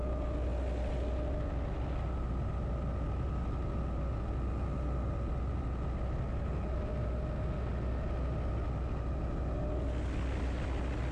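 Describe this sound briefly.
Helicopter in flight heard from inside its open-door cabin.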